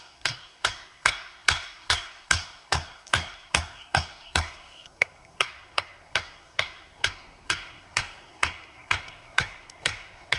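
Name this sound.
knocking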